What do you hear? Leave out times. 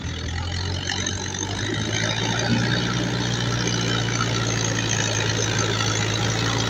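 Mahindra Yuvo 575 tractor's diesel engine running while ploughing. It is faint, with scattered short clicks, for the first part.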